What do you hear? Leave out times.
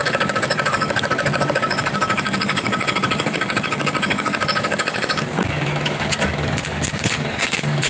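A stick-welding (shielded metal arc) electrode arc crackling and sizzling steadily while a fillet bead is laid on steel plate.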